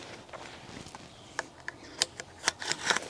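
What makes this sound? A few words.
gun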